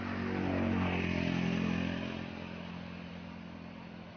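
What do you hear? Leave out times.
A motor vehicle driving past.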